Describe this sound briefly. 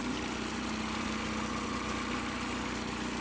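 Nissan 9.8 hp four-stroke outboard motor running steadily with its lower unit in a tank of water. Its freshly cleaned carburetor keeps it running smoothly.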